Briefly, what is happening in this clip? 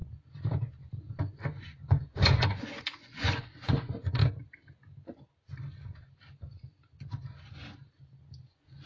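Irregular rubbing, scraping and knocking as a dishwasher inlet hose's threaded fitting is handled and screwed by hand onto a water tap.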